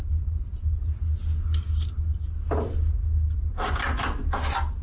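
Scattered rustling and a few light knocks from a person handling parts, with a cluster of sharper rustles about four seconds in and a click near the end, over a steady low hum.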